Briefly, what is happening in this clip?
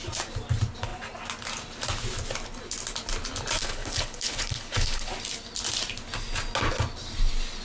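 A cardboard trading-card hobby box being opened and its foil-wrapped packs handled on a table: irregular clicks, taps and rustles.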